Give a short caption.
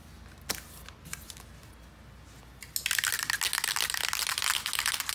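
Blue painter's tape being torn and pulled from the roll and pressed down.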